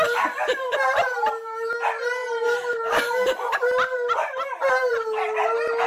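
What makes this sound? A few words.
dog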